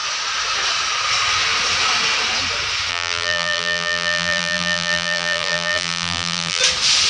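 ATM cash dispenser working through a withdrawal: midway it runs for a couple of seconds with a low hum and a rapid, even pulsing, about five a second, as the notes are counted out, over a steady hiss.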